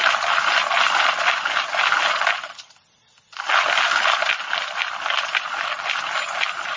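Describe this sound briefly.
Hand-turned bamboo rice husking mill grinding rice grain as its upper drum is swung back and forth by a wooden pole.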